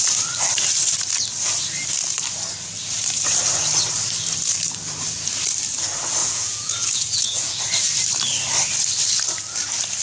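Hands squeezing and kneading wet charcoal ash paste in a basin of water: steady wet squelching with many sharp crackles and clicks, easing off near the end.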